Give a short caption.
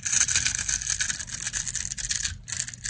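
Knife slicing the grid-scored face off a bar of dry soap: a dense, nearly continuous crisp crunching and crackling as the small cubes break away.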